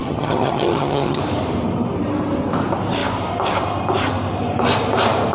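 Chalk rubbing and scraping on a chalkboard in short back-and-forth shading strokes, which come more sharply and quickly in the second half.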